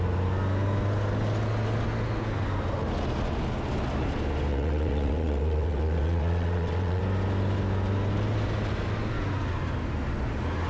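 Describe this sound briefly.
Porsche 944's four-cylinder engine, heard from inside the cabin, pulling hard with the revs climbing and dropping over and over as the driver goes through the gears and lifts for corners.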